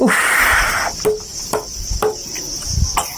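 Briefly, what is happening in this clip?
Steady high chirring of an insect chorus, with a few sharp lip-smacking kisses, brief little vocal sounds and breathy puffs close by.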